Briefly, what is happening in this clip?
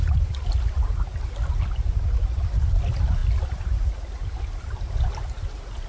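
Small waves lapping and trickling at a sandy lakeshore under a low, fluctuating rumble of wind on the microphone.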